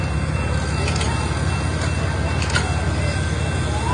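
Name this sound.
street noise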